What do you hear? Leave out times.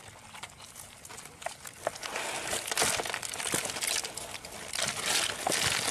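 Catch being tipped out of a lú net fish trap.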